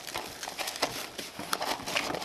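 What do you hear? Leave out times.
Rustling and small clicks of items being rummaged through inside a fabric duty bag, with the handling of a small cardboard medicine box as it is lifted out.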